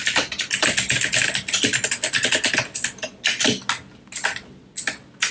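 Typing on a computer keyboard: a quick, dense run of keystrokes, thinning to a few separate taps in the last couple of seconds.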